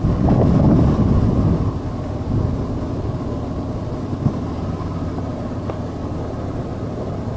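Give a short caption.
Vehicle and road noise.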